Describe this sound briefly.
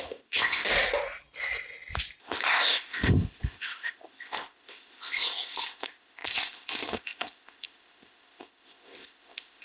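Handling noise: irregular rustles, crinkles and knocks as plastic packaging and a laptop charger and its cable are handled and the charger is connected to the laptop.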